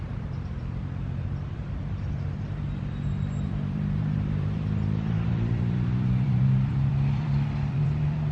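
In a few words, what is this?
vehicle engine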